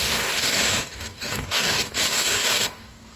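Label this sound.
scraping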